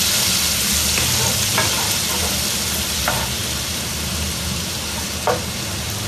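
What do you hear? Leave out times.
Hot oil sizzling in a nonstick pan.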